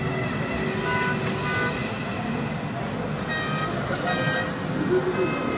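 Busy indoor hall ambience of people's voices, with clusters of short, steady horn-like toots.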